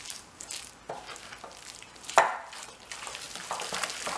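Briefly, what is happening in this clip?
Wooden spoon stirring a thick, sticky dough of melted cheese, almond flour and eggs in a glass bowl, with irregular knocks and scrapes of the spoon against the glass.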